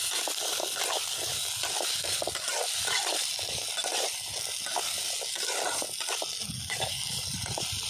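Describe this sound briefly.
Diced potatoes sizzling in hot ghee in a metal kadhai, with a steady hiss.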